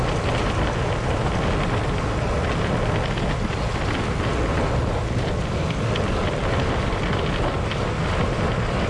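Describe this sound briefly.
Wind buffeting a cyclist's camera microphone while riding: a loud, steady, deep rumble that stays even throughout.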